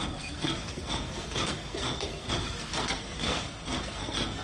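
Ice being scraped and stirred in repeated short strokes, about two a second.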